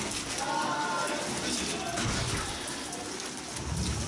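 Bird cooing, like doves, faint behind the room, with a few dull low thumps: one at the start, one about two seconds in, and one at the end.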